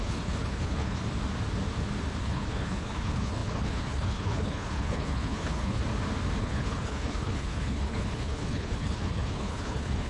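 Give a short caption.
Long MRT station escalator running: a steady low rumble.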